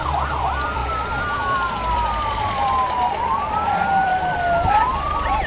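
Siren on an official car: a fast yelp that changes about a second in to slow rising and falling wails, two wails overlapping, over a low rumble.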